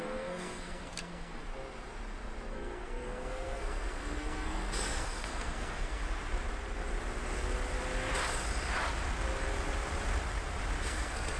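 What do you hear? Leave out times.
2019 Volkswagen Jetta GLI's turbocharged 2.0-litre four-cylinder, breathing through an Integrated Engineering cold air intake, accelerating hard through several gears.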